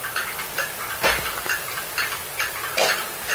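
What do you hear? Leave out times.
Westerstrands gilded cartel wall clock's clockwork movement ticking faintly and steadily, showing the movement is running.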